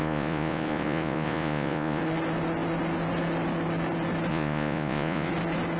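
Car engine humming at a steady pitch over road and tyre noise, heard from inside the cabin on a dashcam, with the recording sped up to double speed.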